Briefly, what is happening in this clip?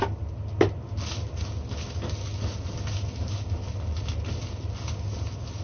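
Egg fried rice sizzling in a nonstick frying pan on a gas burner over a steady low hum. A silicone spatula scrapes and knocks against the pan several times as the rice is stir-fried.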